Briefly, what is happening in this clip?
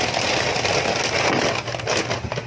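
Plastic wrapping crinkling and rustling as food is unwrapped and handled, with many sharp clicks and light knocks against a ceramic plate.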